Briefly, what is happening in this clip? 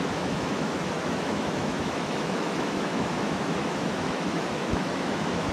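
Steady rush of a rocky mountain stream flowing through riffles.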